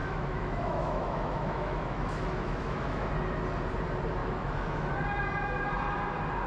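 Ice hockey rink ambience: a steady wash of arena noise, with long held tones near the start and again from about four and a half seconds in.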